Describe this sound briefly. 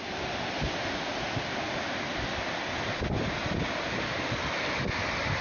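Steady rush of the Hraunfossar cascades, many small falls spilling from a lava field into the river, with a few low buffets of wind on the microphone.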